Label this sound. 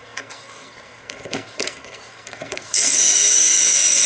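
power drill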